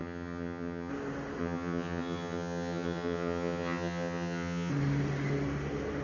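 Steady drone of road traffic with engines running. A heavy truck's engine hum grows louder from about four seconds in, and there is a short click near the end.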